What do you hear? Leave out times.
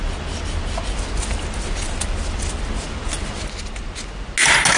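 Workshop handling of small painted metal parts and wire by gloved hands.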